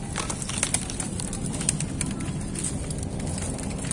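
Dry palm fronds rustling and crackling with scattered small clicks as they are handled and shifted.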